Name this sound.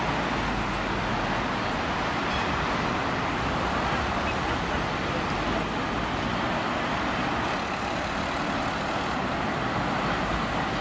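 tram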